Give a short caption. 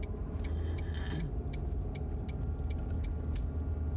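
Car cabin noise while driving: a steady road and engine rumble.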